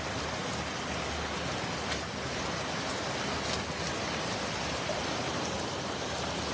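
Steady rush of flowing water, such as water running out below a dam, with a couple of faint clicks.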